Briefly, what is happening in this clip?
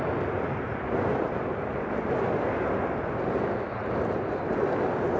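Jet airliner engines heard at a distance, a steady rushing rumble that swells slightly now and then.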